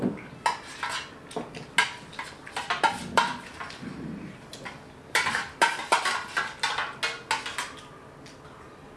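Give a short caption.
Steel spoons clinking and scraping against stainless steel plates as two people eat, in quick runs of clicks broken by short pauses.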